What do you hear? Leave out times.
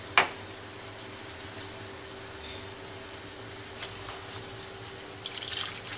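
Fingers swirling water into a well of flour, a faint wet sloshing heard over a steady low hum.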